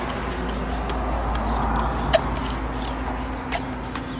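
Small scattered ticks and clicks of a screwdriver turning the main jet out of a Victa carburettor's plastic primer cap, one sharper click about two seconds in, over a low rumble of handling noise.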